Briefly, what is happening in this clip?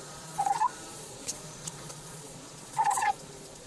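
Hands handling potted green grapevine stems and their plastic pot.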